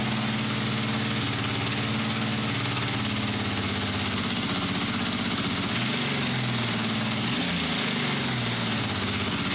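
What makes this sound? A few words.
motorcycle engine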